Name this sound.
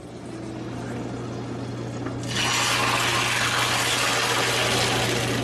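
frying eggs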